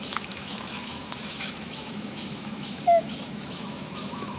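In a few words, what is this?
ambience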